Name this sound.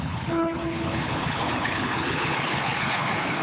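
train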